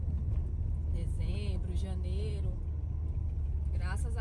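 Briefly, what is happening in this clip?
Steady low rumble of a car driving along a road, heard from inside the cabin, with a voice over it in stretches.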